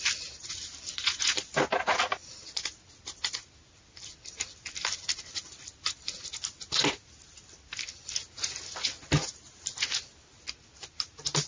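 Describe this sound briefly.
Pink slime mixed with clay and tiny foam beads being squeezed and pulled apart by hand, giving irregular crackles and small tearing pops with short quiet gaps between.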